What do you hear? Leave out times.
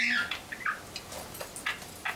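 Pet budgerigars chirping and squawking in short, sharp bursts, with wing flutters and splashes as one budgerigar bathes in a bird bath.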